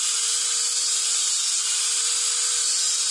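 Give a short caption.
Hand-held angle grinder running steadily with a whine while its abrasive disc cuts into a teak wooden lure blank, trimming it to length.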